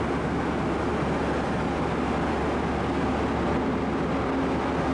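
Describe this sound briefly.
Steady rush of a car ferry's deck ventilation fans and machinery.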